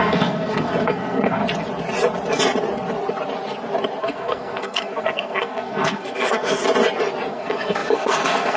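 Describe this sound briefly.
Close-miked chewing and lip smacking while eating skewered fish in spicy sauce: a steady run of irregular clicks and smacks from the mouth.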